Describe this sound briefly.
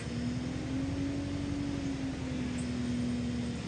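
Alexander Dennis Enviro200 single-deck bus's diesel engine and drivetrain running, heard inside the bus at the front.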